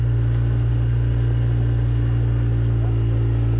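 Polaris RZR side-by-side's engine running at a steady speed on the move, a loud, even low drone.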